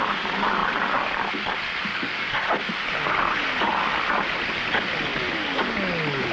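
Eerie ambient soundscape: a rushing noise bed with scattered clicks, and from about halfway several tones sliding slowly down in pitch one after another.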